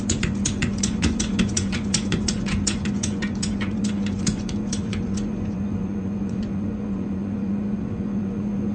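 A cat's claws tapping against a door's glass panel: quick sharp taps, about three or four a second, that stop about five seconds in. A steady low hum runs underneath.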